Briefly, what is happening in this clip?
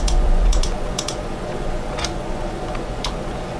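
Computer mouse and keyboard clicking irregularly as faces are Shift-clicked and the view is moved, over a steady low hum.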